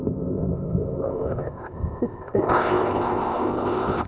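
Icy slush water gurgling and sloshing, heard muffled through a submerged microphone. About two-thirds through, a loud rushing hiss of water starts and lasts about a second and a half, then cuts off suddenly.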